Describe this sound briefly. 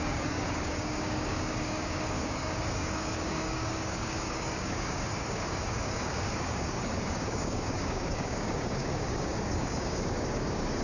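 Loud wind rush over a car-mounted camera at high speed during a full-throttle highway race, with a car engine pulling hard underneath.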